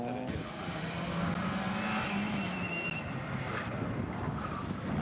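Rally car engines running hard, their pitch rising and falling several times as the cars accelerate, lift and shift through a corner.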